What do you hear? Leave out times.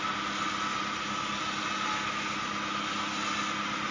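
Band saw mill running steadily while a log is fed through the blade and sawn into boards. It makes a continuous, even machine noise with a constant whine and does not pause.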